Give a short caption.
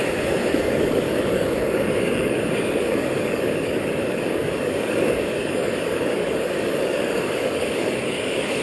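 Ocean surf washing and foaming in the shallows close around the microphone: a steady rushing noise with no distinct breaks.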